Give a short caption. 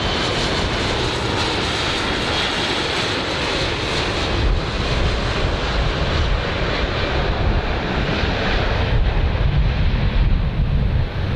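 Airbus A400M's four turboprop engines droning as the aircraft flies low past.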